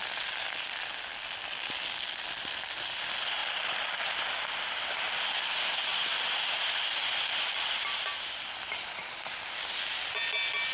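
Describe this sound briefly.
Green onion pieces frying in hot oil in a Lodge 8-inch cast-iron skillet.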